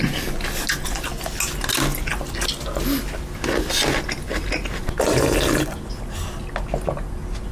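A man chewing a spoonful of spicy gukbap (Korean pork soup with rice) close to the microphone: scattered small wet mouth clicks, with a louder stretch about five and a half seconds in.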